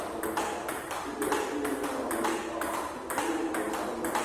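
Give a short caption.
Table tennis rally: a plastic ball clicking in a quick, even rhythm off the paddles, one faced with pimpled rubber, and the table.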